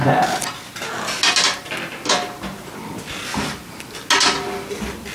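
A drum struck a few separate times with a stick, each hit leaving a short pitched ring, as the drum is being tuned by ear.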